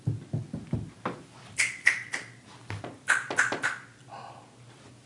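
Irregular light clicks and knocks, well over a dozen in about four seconds, then quieter near the end.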